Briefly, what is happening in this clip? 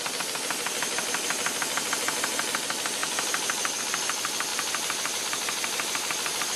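Envelope machine with an upgraded feeder running: a steady hiss of machinery noise.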